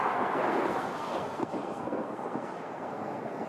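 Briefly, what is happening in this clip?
Road traffic passing close by on a fast two-lane road.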